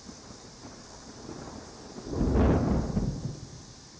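A clap of thunder rolls in. It builds about one and a half seconds in, peaks loud with a deep rumble just past the middle, and fades away before the end, over a steady hiss.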